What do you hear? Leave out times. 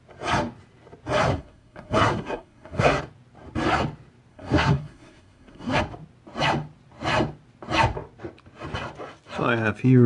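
A triangular metal file rasping back and forth over a carved wooden walking stick, shaping and rounding the diamonds of a quilted pattern.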